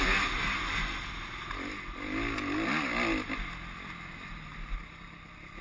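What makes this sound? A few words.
dirt bike engine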